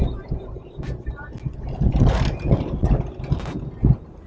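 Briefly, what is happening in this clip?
Bumps and rattles inside a moving car's cabin.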